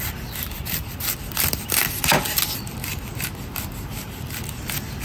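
Kitchen knife cutting through an onion on a bamboo cutting board: scattered short cuts and knocks of the blade on the board, the loudest about two seconds in.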